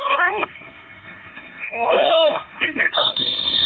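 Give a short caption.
Shouting voices on a youth football field as a play runs.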